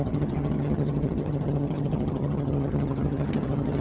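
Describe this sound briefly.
An engine running steadily at an even pitch, a low constant hum.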